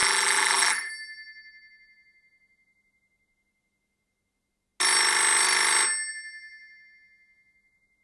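Telephone bell ringing twice: two rings about a second long, the second about five seconds after the first, each bell ringing on and fading for a couple of seconds after it stops.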